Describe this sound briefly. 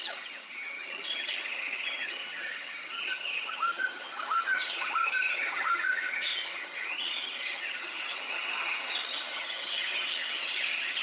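Several songbirds singing at once.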